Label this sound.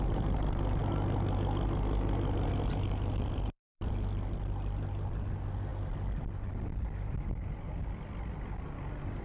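car engine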